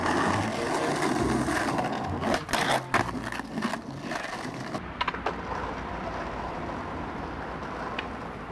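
Skateboard wheels rolling on rough asphalt, with several sharp clacks of the board about three seconds in and a couple more around five seconds.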